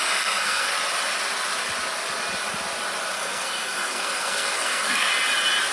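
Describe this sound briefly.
Model trains running on their track.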